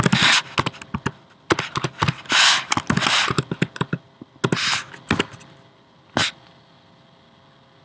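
Typing on a computer keyboard: a quick, irregular run of key taps, ending with two sharper single clicks about five and six seconds in.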